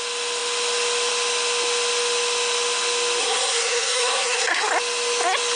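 Fan running with a steady, even hum. Two short squeaky chirps come about four and a half and five and a half seconds in.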